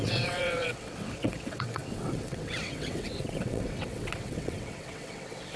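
An impala lamb bleating once, a call of under a second: a lamb that has lost its mother and is calling for her. A few faint sharp clicks follow about a second and a half and one and a half seconds in.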